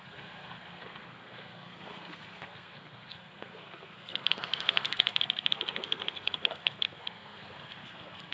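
Steady wind and surf noise. About three and a half seconds in, a burst of rapid crackling clicks lasts around three seconds.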